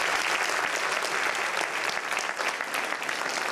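Audience applauding, a dense clapping that eases off slightly toward the end.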